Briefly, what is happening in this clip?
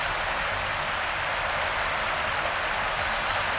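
Yarra River water flowing with a steady rushing hiss.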